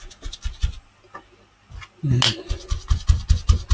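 Foam dauber dabbing and rubbing in a small plastic pot of blue paint and its lid, with soft taps and scrapes of plastic. There is one sharp plastic click about two and a half seconds in, then a quick run of soft taps, about six a second.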